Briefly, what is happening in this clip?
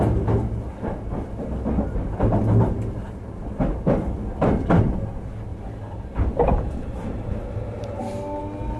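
Inside a Hankyu 1000 series car standing at a platform: a steady low hum with scattered knocks and clicks.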